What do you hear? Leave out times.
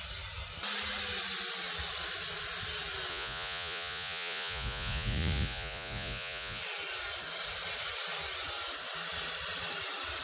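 Handheld angle grinder grinding the edges of steel knife blades: a steady, high-pitched grinding of the abrasive disc on metal, its tone shifting abruptly a couple of times.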